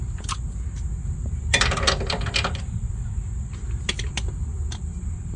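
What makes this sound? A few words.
ratchet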